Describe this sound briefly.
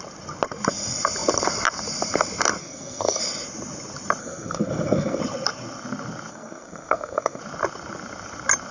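Scuba diver breathing through a regulator underwater.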